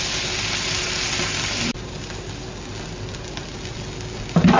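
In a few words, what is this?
frying pan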